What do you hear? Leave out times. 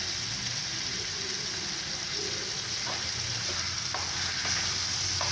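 Cubed chicken sizzling in hot oil in a metal frying pan while a spatula stirs it, scraping and tapping against the pan in sharp ticks at irregular moments.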